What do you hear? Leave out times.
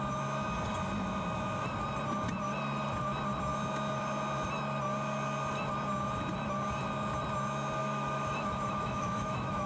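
JCB 48Z-1 mini excavator running at a steady engine speed, heard from inside its closed cab: a constant low hum with a steady high whine above it.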